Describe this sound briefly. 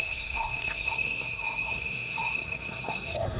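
Night forest ambience: insects trilling steadily and shrilly.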